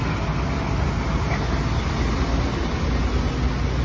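Heavy lorries and a jeep driving past: a steady low engine rumble with road noise.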